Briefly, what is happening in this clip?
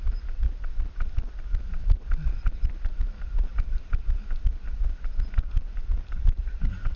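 Steady rhythmic thudding of a runner's footfalls carried through a body-worn camera, with wind buffeting the microphone.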